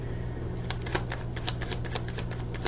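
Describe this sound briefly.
Tarot cards being pulled from the deck and laid onto the cloth-covered spread, giving irregular clusters of sharp clicks and taps as long acrylic nails strike the card stock. A steady low hum runs underneath.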